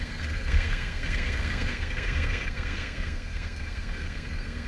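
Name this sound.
motorcycle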